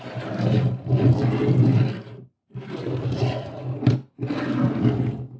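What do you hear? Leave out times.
Loud scraping and rubbing close to the microphone, with a low rumble under it. It comes in long stretches that stop dead several times.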